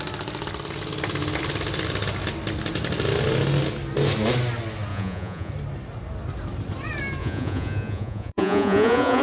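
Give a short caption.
Stunt bike engines revving hard.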